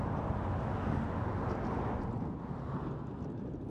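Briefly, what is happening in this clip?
Road traffic noise.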